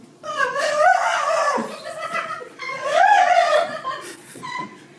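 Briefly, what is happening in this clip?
A man squealing with delighted excitement in three high-pitched, wavering bursts.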